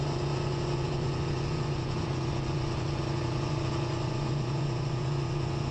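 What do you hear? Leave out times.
Aprilia Tuono V4 1100 RR's V4 engine running under way, heard from on the bike.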